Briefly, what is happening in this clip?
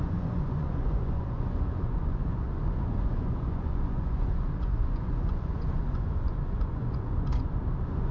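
In-cabin road noise of a Subaru Forester e-BOXER hybrid at motorway speed: steady tyre rumble and wind noise with its 2.0-litre boxer engine running underneath.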